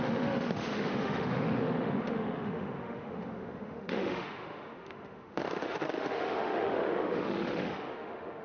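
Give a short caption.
Aerial fireworks display.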